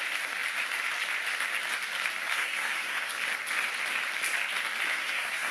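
Audience applauding steadily: many hands clapping together in a dense, even patter.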